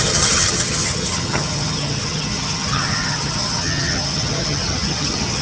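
Small electric RC warbird's motor and propeller whining steadily during takeoff, then dropping away about a second in as the plane climbs off, over steady outdoor hiss.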